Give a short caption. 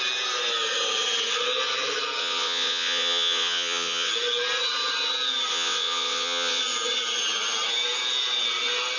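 Handheld electric circular saw cutting a wooden formwork board, the motor's pitch dipping and recovering as the blade takes load.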